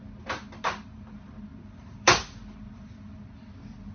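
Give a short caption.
Four sharp knocks and clacks of hard objects being handled.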